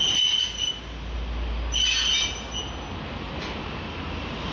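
Toyohashi Railroad 780-series streetcar rolling slowly into a stop over a steady low rumble. Its wheels give two short high squeals, one right at the start and one about two seconds in.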